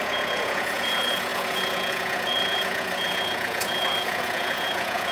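Komatsu forklift's back-up alarm beeping, even and high-pitched, about three beeps every two seconds, over the forklift's engine running steadily.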